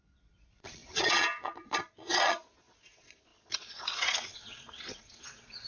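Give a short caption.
Metal skimmer ladle clinking and scraping against a metal cooking pot while stirring prawn masala in water.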